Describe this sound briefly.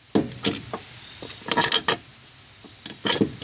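Steel gear parts in a Jeep Wagoneer Quadra-Trac transfer case's low-range unit clinking and clanking as a gear is turned and worked by hand to drop into place: a string of sharp metallic clicks in small clusters, some ringing briefly.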